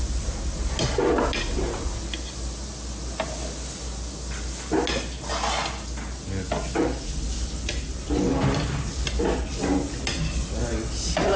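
Metal tongs clicking and tapping against a ceramic plate and a plastic cutting board as slices of Spam are picked up and laid down, a few scattered knocks with the sharpest about five seconds in.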